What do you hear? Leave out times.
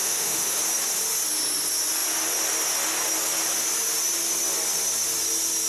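Align T-Rex 450 SE V2 electric RC helicopter in flight: the high whine of its brushless motor and gears over the whir of the spinning rotor blades. The whine holds steady.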